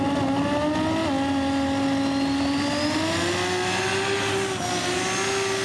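Drag car's engine revved high and held through a burnout, rear tyres spinning. The revs climb in steps, hold near the top, then drop sharply near the end as the throttle comes off.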